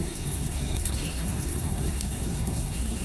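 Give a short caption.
Steady low outdoor background rumble with a faint hiss over it, even throughout, with no distinct event.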